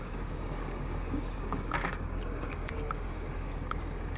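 A few light clicks and ticks from fishing tackle, hooks and a wire trace being handled by fingers close to the microphone, a small cluster about two seconds in and single sharp ones later, over a steady low outdoor background.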